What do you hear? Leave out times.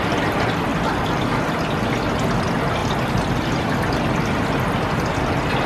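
Demolition excavator at work on a brick building: steady diesel engine rumble under a rushing clatter of crumbling masonry, with a few small knocks of falling debris.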